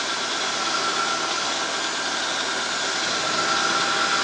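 Milling machine's end mill cutting a groove into a metal workpiece: a steady machining noise with a high whine that grows a little stronger toward the end as the cut goes on.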